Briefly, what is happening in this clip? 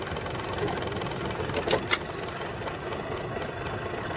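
Boat motor running steadily at low speed, a constant mechanical hum, with a few sharp clicks or knocks now and then.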